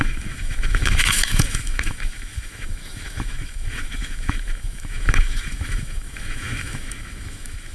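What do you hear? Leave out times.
Skis running through powder snow heard through a body-mounted action camera: a steady rumble of wind and snow on the microphone, with scattered knocks.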